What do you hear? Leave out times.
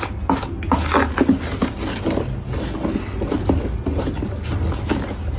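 A wooden stick stirring a thick, foamy homemade liquid-soap mixture in a plastic basin: irregular knocks and scrapes of wood against the plastic.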